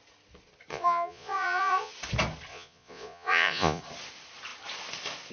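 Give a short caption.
A young child's voice calling out in several short, high-pitched calls, one rising in pitch, with a plastic bag rustling as it is handled and a few dull thumps.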